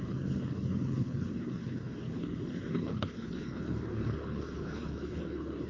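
Motorcycle engine running steadily as the bike rolls along a street.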